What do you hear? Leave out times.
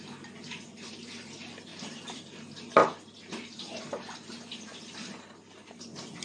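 Steady hiss of water running from a tap.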